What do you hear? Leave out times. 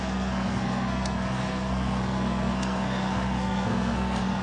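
A steady low mechanical hum.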